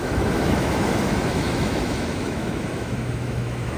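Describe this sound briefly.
Ocean surf breaking and washing up a pebbly sand beach. The sound swells and eases with the waves.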